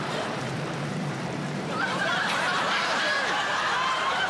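Studio audience laughing and chuckling, many voices at once, swelling about two seconds in.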